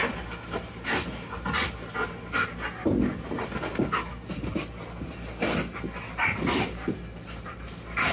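A puppy panting in uneven breathy gusts, with one louder gust about two and a half seconds in.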